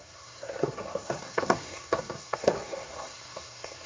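Chopped onion sizzling in hot cooking oil in a pan, with a utensil stirring and knocking against the pan several times.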